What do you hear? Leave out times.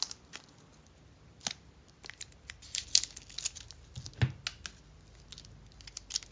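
Crinkly plastic wrappers of Lindt Lindor chocolate bars being handled and opened, with scattered short crackles throughout.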